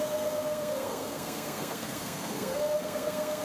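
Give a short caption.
Scharmann CNC horizontal floor borer running, with a steady high whine over a broad hiss.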